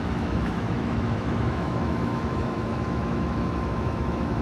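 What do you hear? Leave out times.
Outdoor street ambience.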